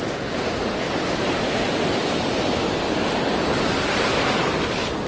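Breaking surf and foaming whitewater washing close by: a steady, even rush.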